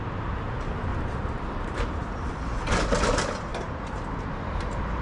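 Outdoor traffic background with a steady low rumble, and a short cluster of clicks and rattles about three seconds in.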